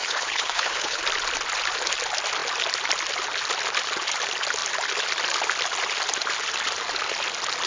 建農里, Taitung City - waves and Brook
At the seaside, Sound of the waves, Brook, Very hot weather
Zoom H6 XY